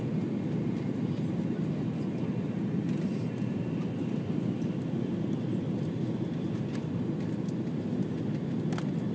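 Steady low rumble of engine and airflow noise heard inside the cabin of an Airbus A330 airliner on its landing approach, with one faint click near the end.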